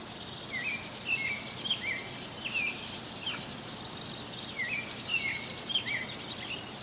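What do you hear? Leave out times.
Songbirds singing in a morning chorus.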